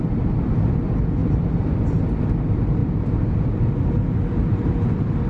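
Steady cabin noise of a jet airliner descending toward landing: engine and airflow rush, mostly low in pitch, with a faint steady hum running through it.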